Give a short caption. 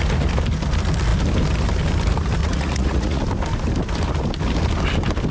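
A fishing boat's engine running steadily with a low hum, under a constant rush of wind on the microphone and spraying, splashing water.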